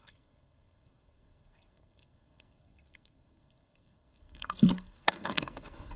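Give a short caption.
Camp cooking gear being handled: scattered rustling, metallic clicks and clinks as a gas canister stove and a metal pot are put together, with long quiet pauses between.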